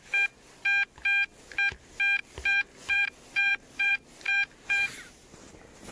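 Metal detector sounding its target tone: about a dozen short beeps of one steady pitch, about two a second, some longer than others, as the coil passes back and forth over a buried metal target. The beeps stop about a second before the end.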